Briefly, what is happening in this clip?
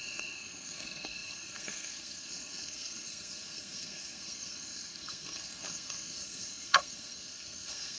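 Night insects, crickets, chirring steadily. Over them come sharp knocks of a machete on a wooden chopping board while fish are cleaned.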